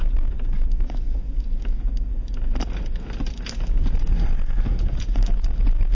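A vehicle driving, heard as a steady low rumble with scattered rattles and knocks.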